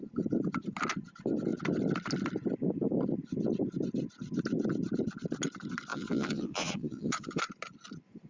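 Hands scraping and rubbing at the metal slip rings and brush holders of a centre-pivot irrigation collector ring being cleaned. It comes as a string of short scrapes with a few sharp clicks, and stops briefly near the end.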